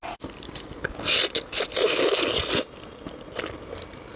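Close-miked biting and chewing of braised pig tail: wet, sticky mouth sounds with crunches, loudest and densest from about one to three seconds in, then only scattered small clicks.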